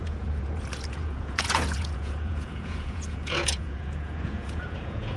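Water splashing as a small bass is released over the side of the boat: two short splashes, about one and a half seconds in and again about two seconds later, over a steady low hum.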